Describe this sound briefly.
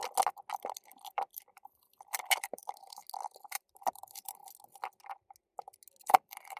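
Tweezers prying and scraping at the rubber feet and stickers on the plastic underside of a SpaceMouse Pro, with scattered sharp clicks and small rattles of plastic and metal.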